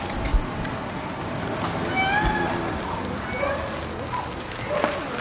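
Insects chirping: short pulsed high chirps about twice a second for the first two seconds, then a steady high-pitched insect trill takes over.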